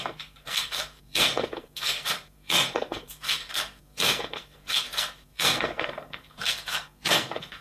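Vigor V302 spring airsoft pistol firing 0.12 g BBs one at a time at a plastic airsoft target, with the BBs striking the target plates: about seven sharp cracks a little over a second apart, each followed by several lighter clicks.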